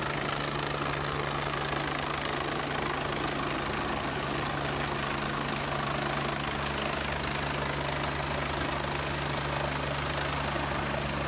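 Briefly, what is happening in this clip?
A helicopter approaching and coming in low overhead, its rotor beating steadily.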